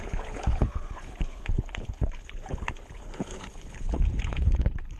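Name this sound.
water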